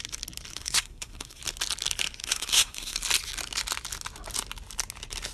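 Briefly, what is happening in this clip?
Foil wrapper of a pack of football trading cards being torn open and crinkled.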